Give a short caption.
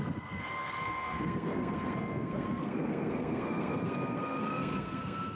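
Propeller motor of a radio-controlled seaplane whining as it taxis on the water, its pitch stepping up and sliding down with the throttle.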